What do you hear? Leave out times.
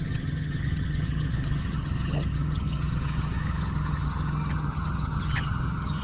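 Outdoor ambience: a steady low rumble under a constant high insect drone.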